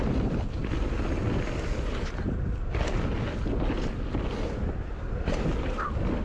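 Fast mountain-bike descent on a wet dirt trail heard through an action camera's microphone: steady wind buffeting with a heavy low rumble, tyres rolling over the dirt, and short knocks and rattles from the Canyon Spectral bike as it hits bumps.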